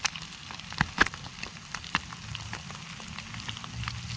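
Eggs and bacon frying in a Jiffy Pop foil popcorn pan: a steady sizzle with many sharp pops and crackles, the loudest about a second in.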